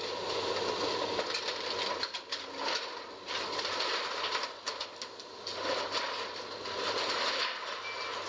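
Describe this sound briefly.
Liebherr hydraulic excavator running steadily while it tears into a metal-clad building.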